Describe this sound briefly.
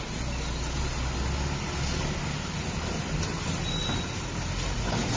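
Heavy lorry engines running slowly in mixed road traffic.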